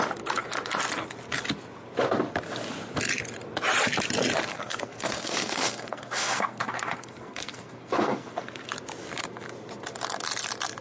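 Plastic shrink wrap being torn and crinkled off a sealed trading-card box, with the box and foil card packs handled, in irregular crackling, rustling bursts.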